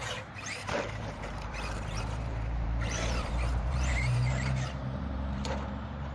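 Traxxas Revo radio-controlled monster truck driving on a dirt track, its motor surging twice as it is driven hard, with a sharp knock about half a second in.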